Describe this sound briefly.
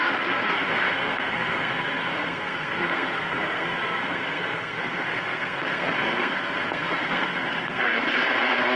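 Static and band noise hissing from a CB radio receiver on an open channel between transmissions.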